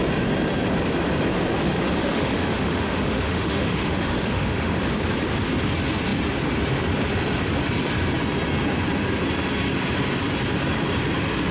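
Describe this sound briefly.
Freight train cars (centerbeam lumber flatcars, covered hoppers and tank cars) rolling steadily past close by, steel wheels clattering over the rail joints.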